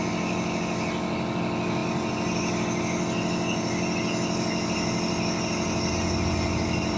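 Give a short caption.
Steady hum of a running machine, with several whining tones over a hiss.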